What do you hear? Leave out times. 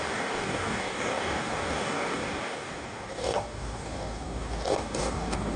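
Shallow mountain stream running over rocks with a steady rushing.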